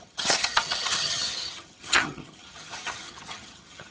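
Sheets of paper rustling as they are handled, with a couple of light knocks about half a second and two seconds in, then quieter.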